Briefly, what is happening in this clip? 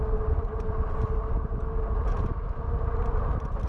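Hub motors of a Wallke H9 AWD e-bike whining steadily under way.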